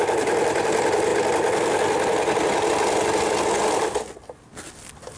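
Janome JF1014N household sewing machine running steadily as it sews an overlock stitch, newly repaired and stitching properly again, then stopping about four seconds in. Faint handling of the fabric follows.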